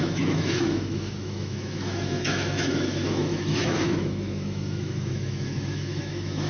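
A few knocks and clatters, like things being handled, over a steady low hum.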